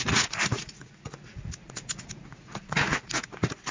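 Plastic packing strap being pushed and pulled through the tight weave of a strap-woven bag, rustling and scraping against the other straps. It comes in two short spells of scratchy strokes, one at the start and one about three seconds in.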